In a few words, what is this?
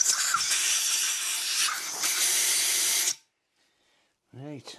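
air blow gun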